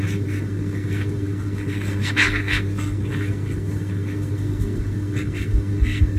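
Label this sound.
paintbrush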